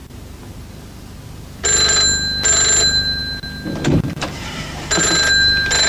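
Desk dial telephone's bell ringing in the double-ring pattern: two pairs of rings, the first about two seconds in and the second about five seconds in, with a short thud between the pairs.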